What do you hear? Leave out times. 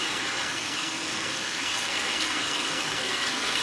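Xiaomi Mi robot vacuum running as it cleans a laminate floor strewn with rolled oats and powder, a steady suction-fan whir with a faint high whine at times and a few light clicks.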